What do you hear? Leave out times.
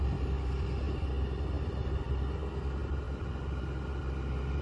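Heavy 8x8 military truck's diesel engine idling steadily, a constant low hum.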